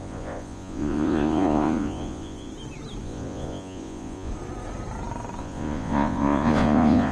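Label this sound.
lion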